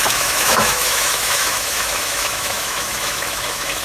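Chicken and broccoli in sauce sizzling steadily in a non-stick wok over raised heat as the sauce reduces, with one brief scrape about a second in.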